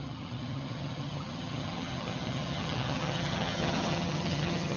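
Two Class 66 diesel-electric freight locomotives, each with a two-stroke V12 engine, running in multiple as they approach and pass close by with a freight train. Engine noise and wheel-on-rail rumble grow steadily louder to a peak about four seconds in, as the leading locomotive goes past.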